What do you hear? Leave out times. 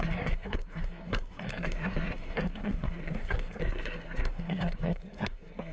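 Kiteboard planing over choppy water, heard through a camera mounted on the board: a steady rush of water and a heavy low rumble, broken by frequent sharp slaps and knocks as the board hits the chop.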